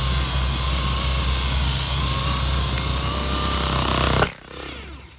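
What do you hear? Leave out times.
Turbowheel Phaeton electric scooter's front hub motor spinning the front tire against concrete in a burnout: a steady whine over the scrubbing of the tire.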